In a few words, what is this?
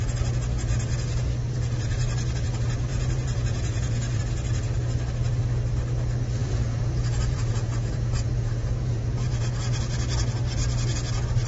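marker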